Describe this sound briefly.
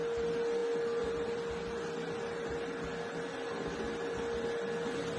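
Ring rolling mill running as it rolls a red-hot steel ring: a steady mechanical hum with a constant high whine over a rumble.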